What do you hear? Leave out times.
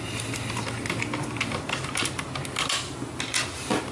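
Irregular light clicks and taps of a small screwdriver working the screws out of a laptop's bottom case.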